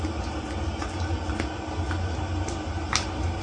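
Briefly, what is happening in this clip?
Dog licking and smacking at food held out on a spoon.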